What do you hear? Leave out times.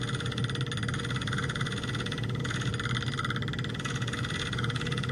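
Magnetic stirrer running with a steady hum and whine.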